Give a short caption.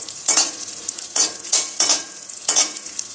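Slotted metal spatula stirring cashews and almond flakes around a metal kadhai as they roast in ghee.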